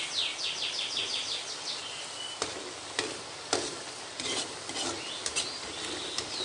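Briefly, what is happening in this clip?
Metal spatula scraping and clinking against an aluminium wok while sardines and enoki mushrooms are stirred in sauce, in irregular knocks and scrapes. High repeated chirps sound in short clusters in the background.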